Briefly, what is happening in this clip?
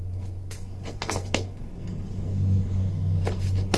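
Box cutter slicing the seal on a cardboard trading-card hobby box, with a string of short scrapes, taps and knocks as the box is turned and handled. A low steady hum runs underneath.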